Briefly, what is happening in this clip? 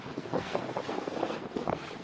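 Water rushing and splashing along the hull of a Lancer 25 sailboat under sail, mixed with wind buffeting the microphone: a steady, fluttering noise with no engine.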